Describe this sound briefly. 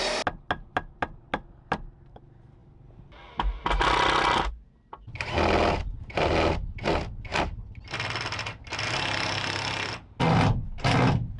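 Power tools cutting wood. A motor's whine falls in pitch.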